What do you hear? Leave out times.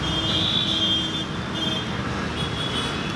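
Steady road traffic noise from vehicles passing on a busy street.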